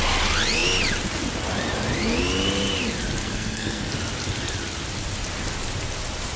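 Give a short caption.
Heavy rain falling steadily on wet pavement.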